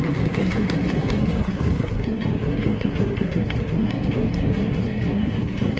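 A small 50 cc motorcycle engine idling steadily.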